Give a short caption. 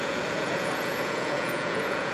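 Radio-controlled model vehicles running, a steady, even mechanical noise without pauses.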